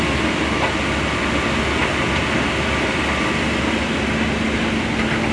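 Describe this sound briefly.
Komatsu hydraulic excavator running as it digs: a steady diesel engine and hydraulic rumble with a constant hum.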